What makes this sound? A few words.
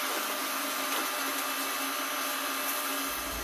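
machine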